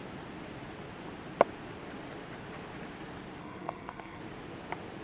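A steady high-pitched insect chorus that swells briefly a few times. A single sharp snap a little under one and a half seconds in, and a few faint ticks later.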